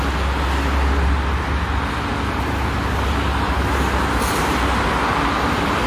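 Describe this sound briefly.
Steady low rumble of a diesel freight locomotive, mixed with road traffic noise.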